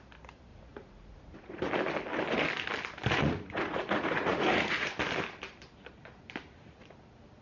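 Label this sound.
plastic packaging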